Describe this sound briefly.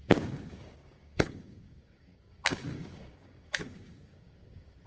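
Consumer aerial fireworks going off.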